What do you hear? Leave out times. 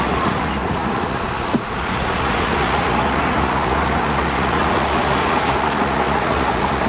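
Crawler bulldozer's diesel engine running steadily.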